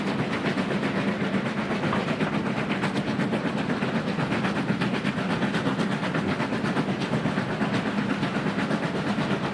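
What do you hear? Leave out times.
Ivatt Class 2 2-6-2T steam tank locomotive working a train up a gradient, heard from its cab side: a steady, loud mix of exhaust and running gear with the wheels running on the rails.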